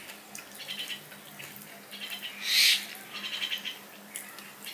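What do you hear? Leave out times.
Close-miked eating sounds of food eaten by hand: wet chewing and lip-smacking in quick clusters.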